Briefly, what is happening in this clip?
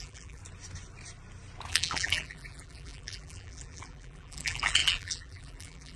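Cat lapping water from a stainless-steel bowl: a run of small wet clicks and drips.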